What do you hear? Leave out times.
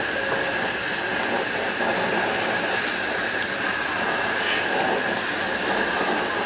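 A wooden spatula stirring thick curry sauce in an aluminium pot over a steady hiss.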